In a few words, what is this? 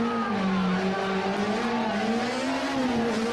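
rally car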